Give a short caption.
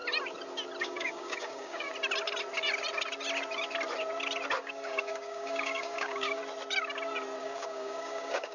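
Fast-forwarded sound of the top cover being set back onto a packaged AC unit: squeaky, chattering scrapes and clatter of the metal panel being handled, over a steady hum.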